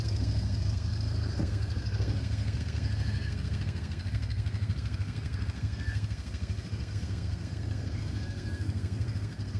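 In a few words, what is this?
ATV engine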